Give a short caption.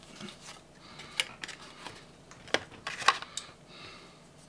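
Hands rummaging for and handling a pocket knife: scattered light clicks and knocks over faint rustling.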